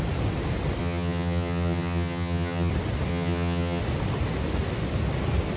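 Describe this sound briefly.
Niagara Falls' falling water roaring steadily, a constant deep rush of noise heaviest in the low end, without any breaks or changes.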